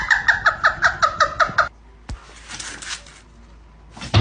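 A woman's high-pitched laughter in rapid, even bursts, about seven a second, breaking off about two seconds in. Near the end comes a loud, dull thump.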